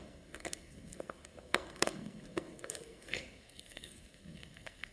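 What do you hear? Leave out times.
A person biting and chewing steamed snake meat. It opens with one sharp crunch, the loudest sound.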